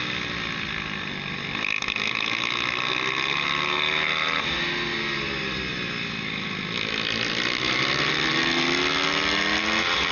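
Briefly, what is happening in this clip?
Pit bike's small single-cylinder engine heard on board, revving up through the gears on each straight and dropping back under braking into the corners, over and over.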